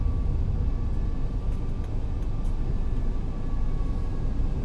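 Steady rumble of airflow and aircraft systems inside an Airbus A380 flight deck during the approach, with a faint high whine held steady throughout.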